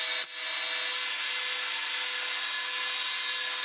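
Laser cutter running while it cuts plywood: a steady hiss of air and fans with a few faint steady whining tones, briefly dipping about half a second in.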